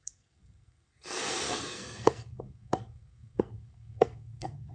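A brief rustle, then about seven sharp plastic clicks and taps at irregular intervals, as small plastic toy figures are handled and set down on a hard plastic playset.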